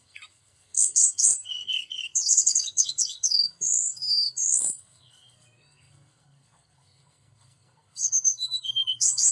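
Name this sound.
flycatcher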